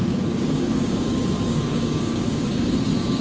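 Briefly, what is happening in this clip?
Hydraulic scrap metal baler running: the steady hum of its hydraulic power unit.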